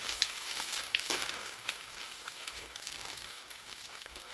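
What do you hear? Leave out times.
Water dripping and splashing: an irregular patter of drops that fades away.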